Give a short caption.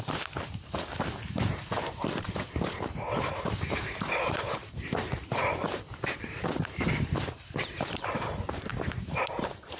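A trail runner's footsteps on a dry dirt trail, a steady run of quick footfalls.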